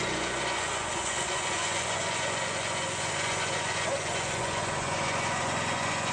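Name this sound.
sawmill engine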